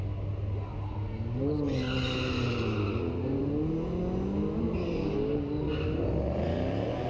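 Drag-race car engines idling, then from about one and a half seconds in revving up and down, several engines at once with pitches rising and falling. Bursts of tyre squeal from a burnout come in over them.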